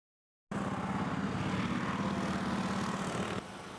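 A steady engine-like running noise with a strong low hum begins just under a second in, after a brief cut to silence. It drops suddenly to a lower level about three and a half seconds in.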